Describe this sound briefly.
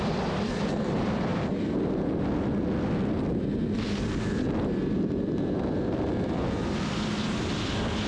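Sport motorcycle running at highway speed, heard from on board: a steady engine note under heavy wind rush on the microphone.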